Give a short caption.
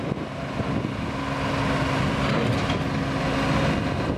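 Komatsu PC30 mini excavator's diesel engine running steadily while the machine is worked.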